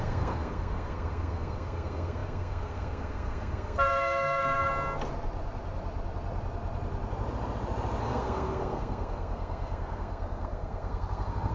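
A vehicle horn honks once, about four seconds in, a single steady tone held for about a second. Under it runs the steady low drone of riding the Honda CB500X, its parallel-twin engine mixed with road and wind noise.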